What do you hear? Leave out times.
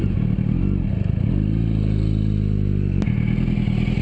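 Yamaha YZF-R1 sport bike's inline-four engine revving.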